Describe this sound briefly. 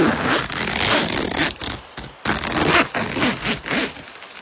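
Zipper on the door of a Hilleberg Nammatj 2GT tent being pulled open in two long rasping strokes.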